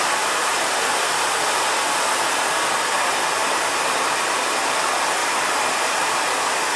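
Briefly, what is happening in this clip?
Nilfisk GM80 canister vacuum cleaner running steadily with its floor nozzle resting on carpet: an even, loud rushing of motor and airflow, measured at about 80 decibels.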